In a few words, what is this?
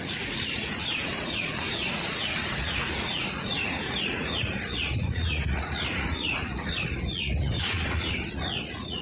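bird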